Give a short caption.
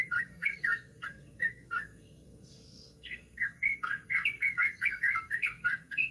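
Yellow-vented bulbul singing its rapid rolling chatter of quick notes. A short run comes first.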